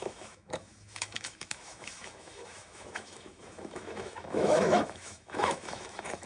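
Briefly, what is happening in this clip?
Scattered handling noises.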